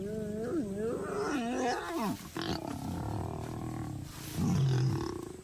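Lions growling and snarling while mating: a long, wavering growl from the male, then a short, loud snarl about five seconds in, after which it goes quieter.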